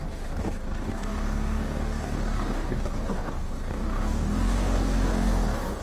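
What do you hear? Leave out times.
SsangYong Rexton Sports Khan's 2.2-litre turbodiesel pulling the truck slowly up a rough crushed-stone track in high-range four-wheel drive. Its note rises and falls repeatedly as the throttle is worked, and sharp clicks of stone sound under the tyres.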